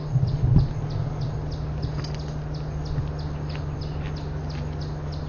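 A steady run of short high chirps, about three a second, over a constant low hum, with a few low thumps in the first second.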